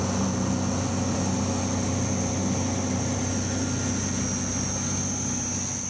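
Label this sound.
boat engine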